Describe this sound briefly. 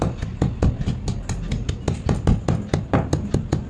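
A round stone pounding white slate pencil pieces on a stone slab.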